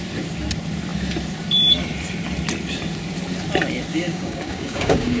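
Cruise boat's engine idling with a steady low hum, with faint voices of passengers in the background.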